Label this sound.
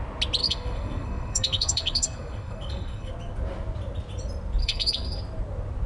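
goldfinch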